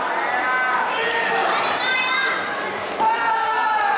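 People shouting during a karate bout in a sports hall: several drawn-out, high-pitched shouts, some rising, over the general murmur of the hall.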